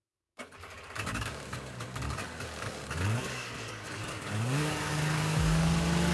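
The engine of a 1970s four-track Arctic Cat snowcat revving as the machine drives off through snow. Its pitch rises twice, then holds steady at a higher speed.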